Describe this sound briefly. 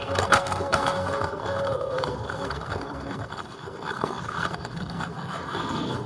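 A bicycle rattling over a rough dirt street: a dense, continuous run of small clicks and knocks, with voices of people in the street.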